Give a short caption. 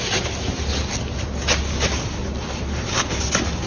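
Soft, scattered scratchy rustling of a kitten and a miniature schnauzer scuffling inside a nylon play tunnel, their paws and bodies brushing and scraping the fabric.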